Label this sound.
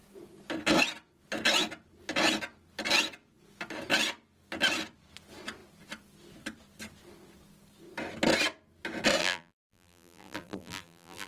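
saw file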